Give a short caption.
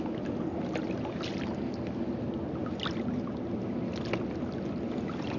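Shallow water sloshing and lapping around a wading angler and against granite rocks, with scattered small splashes.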